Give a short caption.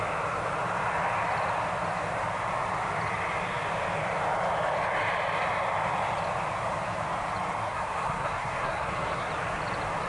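Boeing 767-300 twin jet engines running at low power with a steady rush.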